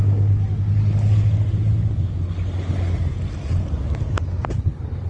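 Low rumble of wind buffeting the microphone over the wash of small waves in shallow seawater, with two sharp clicks about three-quarters of the way through.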